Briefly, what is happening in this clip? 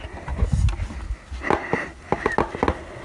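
Irregular knocks, thumps and soft rustling of handling and movement, as the phone is carried along with the toys while walking downstairs.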